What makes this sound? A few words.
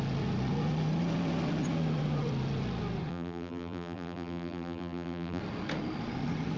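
tractor engine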